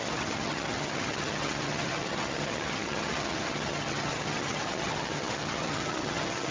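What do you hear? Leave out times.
Stoddard Canyon Falls, a narrow waterfall, plunging into its plunge pool in a rock grotto: a steady, unbroken rush of falling water.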